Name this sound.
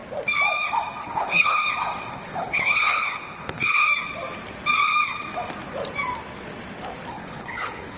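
chimpanzee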